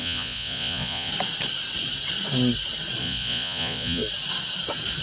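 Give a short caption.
Steady high-pitched drone of a chorus of insects.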